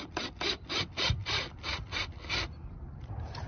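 Ryobi cordless impact driver running in reverse, backing a wood screw out of a fence picket. It makes an even run of sharp raps, about six a second, that stops near two and a half seconds in.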